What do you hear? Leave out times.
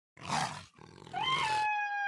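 Wolf howls played from an animal-sounds app.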